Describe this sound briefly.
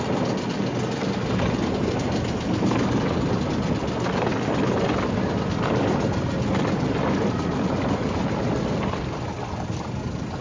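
Small fishing boat's engine running under way with water noise.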